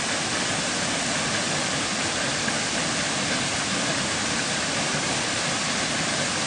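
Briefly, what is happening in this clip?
Waterfall cascading over rock ledges: a steady, unbroken rush of falling water.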